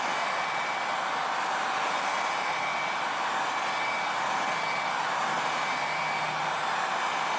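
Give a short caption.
Small portable hair dryer running steadily, blowing air on a telescope's corrector plate to clear dew; a steady rush of air with a motor whine.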